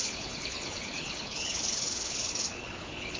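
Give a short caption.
Dawn chorus outdoors.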